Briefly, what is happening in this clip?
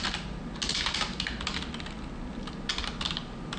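Computer keyboard typing: irregular runs of key clicks.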